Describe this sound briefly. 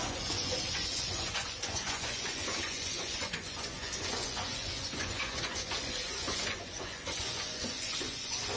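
Automatic rapid test kit assembly machine running, a dense continuous clatter of mechanical clicks over a low rumble, with repeated bursts of hiss.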